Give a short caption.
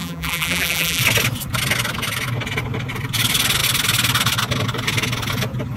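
Felt-tip marker rubbing back and forth on paper as an area is coloured in.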